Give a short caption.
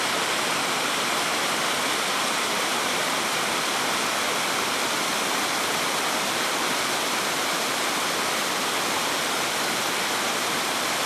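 Mountain stream water cascading and splashing over rocks in small falls.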